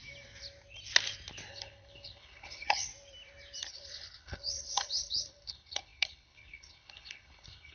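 Small birds chirping in quick repeated trills, with a few sharp clicks and taps from the plastic trimmer-line spool and head cover of a brush cutter being handled; the loudest clicks come about one and two and a half seconds in.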